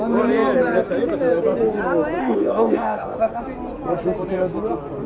The local market in Ganges. This is a very huge market, people come from far to stroll here.
Ganges, France